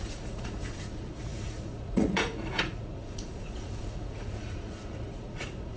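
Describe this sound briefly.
Hard tea things being handled.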